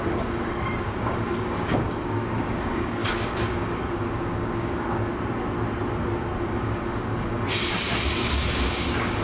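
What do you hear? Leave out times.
Interior running sound of a 117 series electric multiple unit's motor car: wheels clattering and knocking over the rails.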